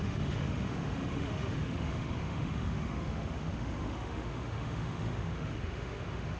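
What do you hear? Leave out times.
Twin Pratt & Whitney JT15D turbofans of a Cessna Citation 501 at takeoff power during the takeoff roll.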